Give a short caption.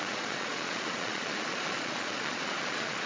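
Shifen Waterfall's wide curtain of water pouring over a rock ledge: a steady roar of rushing, crashing water.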